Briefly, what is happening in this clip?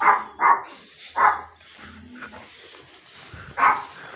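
A dog barking repeatedly.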